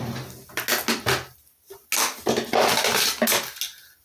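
Rustling and clattering of small makeup items and cardboard packaging being handled and picked up, in two spells of a second or so each with a short pause between.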